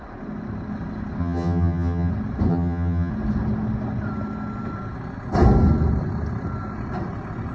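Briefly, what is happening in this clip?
Front-loader garbage truck's engine and hydraulics running as it handles a dumpster.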